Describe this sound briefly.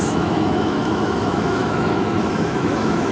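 Steady loud roar of a high-pressure propane jet burner.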